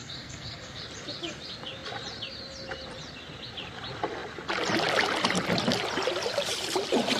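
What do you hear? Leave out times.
Birds chirping in quick, repeated high calls.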